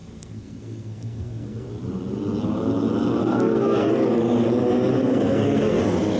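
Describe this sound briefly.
A pack of wingless sprint cars idling around a dirt track on the rolling laps before a race start.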